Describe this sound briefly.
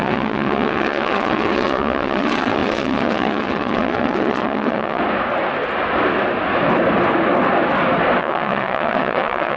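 Sukhoi Su-27 fighter's twin AL-31F turbofan engines running loud and steady as the jet manoeuvres in a flying display.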